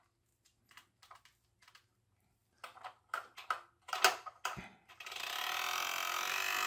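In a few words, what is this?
electric motor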